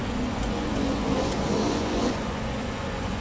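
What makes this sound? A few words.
buggy engine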